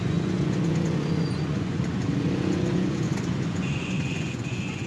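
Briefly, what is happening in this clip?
Many motorcycle and scooter engines running and revving together as a crowd of riders moves off.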